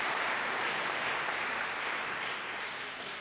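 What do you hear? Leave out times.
Congregation applauding.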